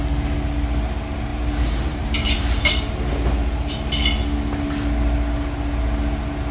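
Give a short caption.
Steady low hum of room ventilation, with faint swishes and a few sharp clicks as a staff is swung and handled in a martial arts form.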